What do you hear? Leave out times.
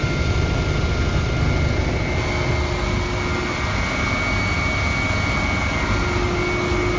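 Helicopter heard from inside its cabin with the side door open: a steady low rotor throb under a constant high turbine whine.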